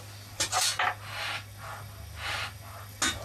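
Steady low hum from the switched-on guitar amplifiers, with a few brief soft noises in between.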